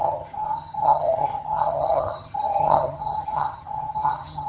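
A bird calling in the background: a run of short, repeated pitched calls, several a second.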